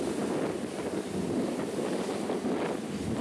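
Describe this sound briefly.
Phu Quoc Express 18 high-speed passenger ferry running past at speed: a steady rushing of its engines and churning wake, with wind buffeting the microphone.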